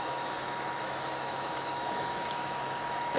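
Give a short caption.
Steady faint electrical hiss with a thin, constant whine from the running plasma-generator kits on the bench.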